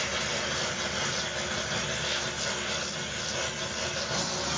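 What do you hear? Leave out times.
Gas torch flame hissing steadily while it melts sterling silver in a crucible for centrifugal casting.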